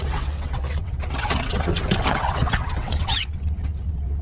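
Jeep Wrangler engine running low and steady as it crawls, with branches scraping and crackling along the body and soft top, and a short high squeal of a branch dragging across it about three seconds in. The scraping eases off for the last second.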